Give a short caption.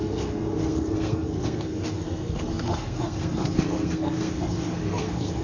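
Cattle eating dry grass from a concrete trough: irregular crunching and rustling of hay as they bite and chew, over a steady low hum.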